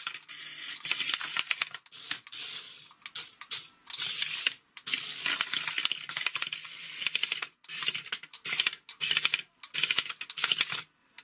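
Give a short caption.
Small electric motor and gears of a remote-control toy car whirring with a hiss.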